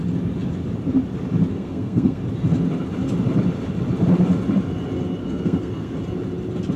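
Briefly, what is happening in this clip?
Car-carrying train (Autozug) running at speed.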